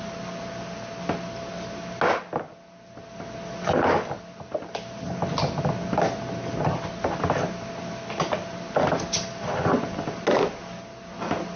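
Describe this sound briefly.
Slime being stretched, squished and pressed into a glass bowl by hand.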